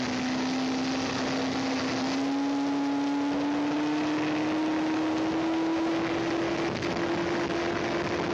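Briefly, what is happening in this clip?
Evinrude 90 hp two-stroke V4 outboard running the boat at speed, over the rush of wake water and wind.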